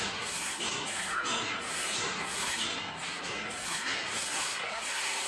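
Short hand broom sweeping dust and loose plaster debris across a concrete floor in quick, repeated scratchy strokes.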